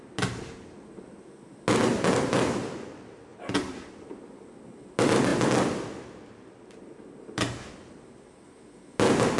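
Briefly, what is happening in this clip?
A 90-shot W-shaped fireworks cake firing.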